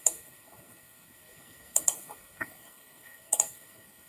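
Computer mouse clicking, mostly in quick double clicks, four or five times with near silence in between.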